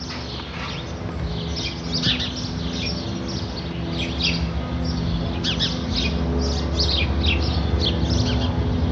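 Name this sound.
birds, helicopter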